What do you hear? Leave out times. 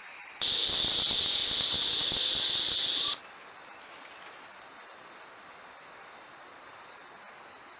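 Nocturnal rainforest insect chorus.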